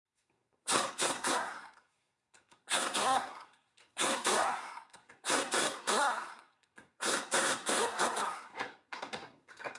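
Pneumatic impact wrench hammering in five bursts of about a second each, then a few short blips near the end, as it backs out the bolts while tearing down a TH400 transmission pump.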